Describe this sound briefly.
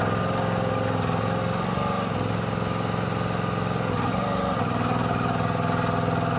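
Engine of a FORT Alien HY 5.2 tracked mini dumper running steadily while it is driven over muddy ground, its pitch shifting a little now and then.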